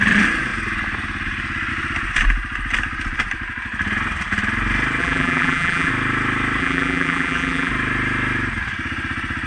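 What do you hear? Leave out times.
CFMOTO CForce 500S ATV's single-cylinder engine running and revving up and down on a trail ride, with clatter and knocks from the machine over rough ground.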